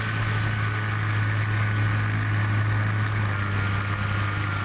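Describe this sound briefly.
Motor and propeller of a 1400 mm RC L-4 Grasshopper (Piper Cub) model plane running at steady throttle.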